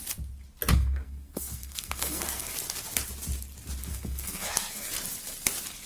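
Clear plastic shrink-wrap film being peeled off a cardboard box, crinkling and rustling, with a sharp crackle about half a second in and another near the end.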